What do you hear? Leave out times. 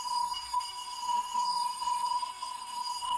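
Broadcast line-up test tone played with colour bars.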